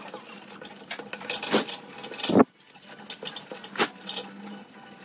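Light handling noise from hands working on the aluminium scooter deck: scattered small clicks and taps, a few of them sharper.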